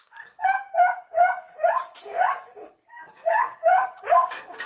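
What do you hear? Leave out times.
A young puppy eating from a stainless steel bowl, giving short, high whining yips in quick runs of several at a time, each rising a little in pitch, with small clicks from its eating in between.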